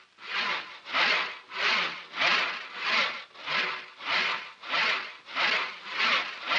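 Large two-handled saw cutting through a wooden box, rasping back and forth in an even rhythm of about one and a half strokes a second.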